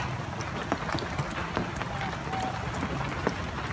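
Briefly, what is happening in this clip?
Light rain: a steady hiss with single drops tapping sharply close by now and then.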